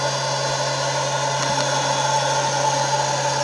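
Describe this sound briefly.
Electric air blower of a wood gasifier running steadily: a constant motor hum with an even hiss, pushing gas out to the lit primary flare.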